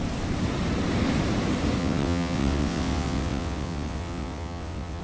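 Wind blowing in a steady rush of noise that swells to a gust about one and a half seconds in and then eases off.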